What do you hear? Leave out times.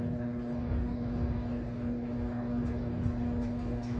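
Hakodate city tram running along the street, heard from inside the car: a steady low rumble of wheels and running gear with a constant hum.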